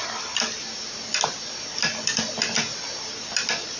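Arcade joystick and push-button microswitches on a homemade wooden controller clicking as they are pressed and released with one finger, about ten sharp clicks at an uneven pace, several in quick pairs.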